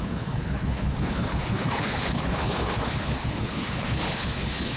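Sea rushing and breaking along the hull of a square-rigged sailing ship under way, with strong wind buffeting the microphone. A louder hiss of rushing water and spray swells up about two seconds in and again near the end.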